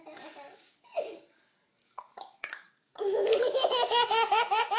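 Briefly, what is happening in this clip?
Toddler laughing hard in two long fits of rapid, pulsing laughter.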